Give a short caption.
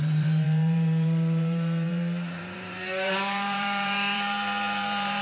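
A 12,000 RPM 775 DC spindle motor on a CNC 3018 Pro mini CNC running, its speed changed on a PWM speed controller.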